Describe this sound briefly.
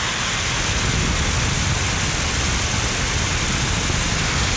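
Small model turbojet engine running steadily: a loud, even rushing roar with a high whine that climbs slowly in pitch, its exhaust blown through a homemade turboshaft scroll housing and bypass pipe.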